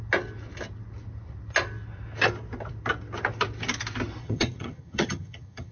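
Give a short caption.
Irregular clicks and light metallic taps of a wrench working on the steering rack's power steering line fittings as they are being loosened, over a low steady hum.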